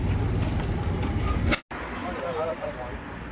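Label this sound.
bus engine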